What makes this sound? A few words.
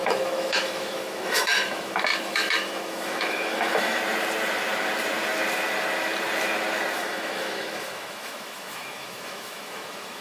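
kitchenware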